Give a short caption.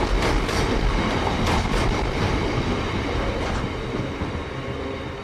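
Loaded bogie hopper wagons of a stone train rolling past, the wheels clacking over the rails in a rapid string of sharp clicks over a steady rumble.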